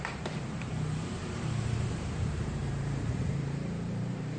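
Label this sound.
ice cream machine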